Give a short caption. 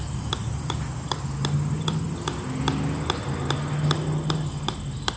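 Golf ball bouncing on the steel head of an 8-pound sledgehammer.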